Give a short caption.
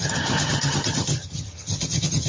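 Coloured pencil shading on paper: quick back-and-forth scratching strokes, in several bouts broken by a few short pauses.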